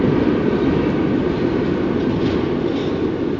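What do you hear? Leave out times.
Freight train passing close by.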